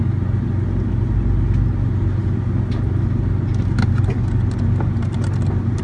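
Typing on a Lenovo ThinkPad X230 laptop keyboard: a run of key clicks starting about halfway through, entering a password, over a steady low hum.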